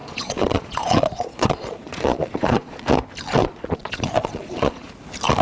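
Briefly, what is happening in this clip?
Close-miked chewing of clear ice spheres: dense, rapid cracking crunches as the ice breaks between the teeth.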